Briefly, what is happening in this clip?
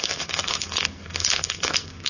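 Close-up handling of plastic packaging: sticker labels peeled off a backing roll, latching lids of clear plastic food containers opened and handled, and clear plastic snack bags crinkling. The sound is a dense run of sharp clicks, crackles and crinkles.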